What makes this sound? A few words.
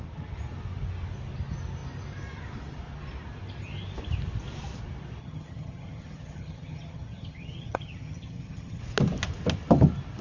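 playground slide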